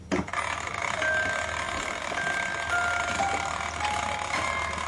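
Clockwork mechanism of a taxidermy rabbit automaton starting with a click, then running with gear and ratchet noise under a slow sequence of single chiming notes at different pitches.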